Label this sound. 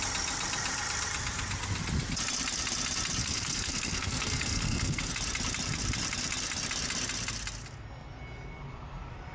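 car engine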